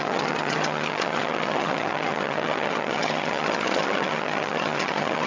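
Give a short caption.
Heavy hail falling: a dense, steady clatter of countless hailstones hitting the ground, with sharper single hits scattered all through it. Really loud.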